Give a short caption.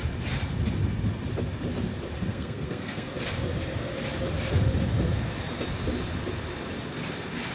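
An ÖBB Railjet train rolls past with a steady low rumble.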